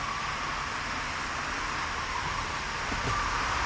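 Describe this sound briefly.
Shallow creek water running steadily over rocks, with a low rumble underneath.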